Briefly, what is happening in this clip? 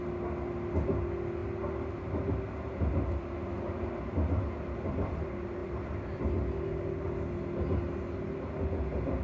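AC traction motors of an electric rail vehicle running, heard from inside the passenger saloon under a steady low running rumble with occasional knocks.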